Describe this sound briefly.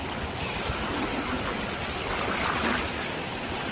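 Shallow stream water splashing and swirling around a person wading and stirring the streambed in waders.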